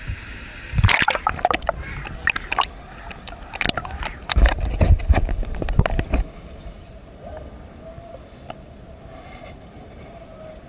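Water splashing and sloshing against a handheld action camera at the surface while snorkeling. About six and a half seconds in it cuts off sharply to a faint, muffled underwater hush as the camera goes under.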